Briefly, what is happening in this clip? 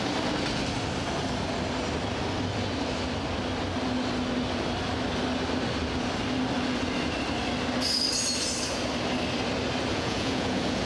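Freight train of auto-rack cars rolling past, a steady rumble of wheels on rail with a constant low hum.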